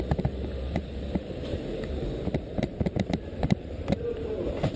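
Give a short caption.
Wind rumble and handling noise on a camera carried through a street crowd.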